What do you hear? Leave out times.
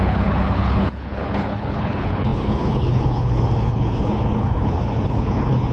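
Articulated lorries driving round a roundabout.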